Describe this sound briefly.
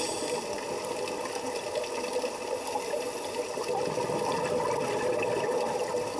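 Scuba regulator breathing underwater.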